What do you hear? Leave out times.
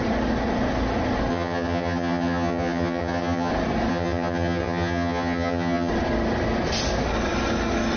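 A New York City subway train standing at a station, its equipment making a steady low hum and rumble.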